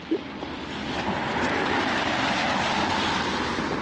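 A vehicle passing on a wet, slushy road: tyre hiss that swells to its loudest about two to three seconds in, then fades. A few short pitched sounds come right at the start.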